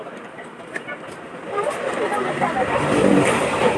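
People talking indistinctly over a low rumble. Both come up about two seconds in.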